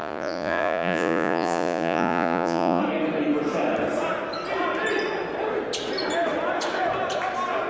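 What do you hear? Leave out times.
Basketball bouncing on a hardwood gym court during play, among many short sharp sounds, over a steady babble of players' and spectators' voices echoing in the large hall.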